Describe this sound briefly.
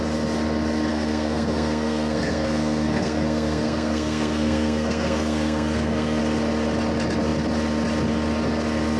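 Small motorboat's engine running at a steady pitch at cruising speed, with water rushing and spraying past the hull and wind on the microphone.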